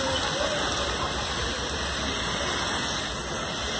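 Steady hiss of a hand sprayer misting liquid over potted orchid leaves.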